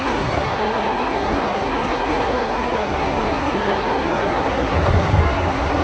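Steady rush of a shallow, clear river running over stones, with low wind rumble on the microphone from about four and a half seconds in.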